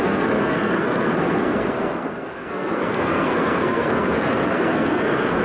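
Steady background din of a crowded indoor shopping mall, briefly dipping about two seconds in.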